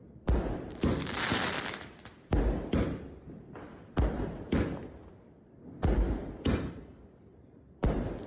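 Moorthy Antiquity 100-shot firework cake firing, its shots bursting overhead as sharp bangs. There are about nine bangs, mostly in pairs about every one and a half seconds, and some are followed by a spread of crackling.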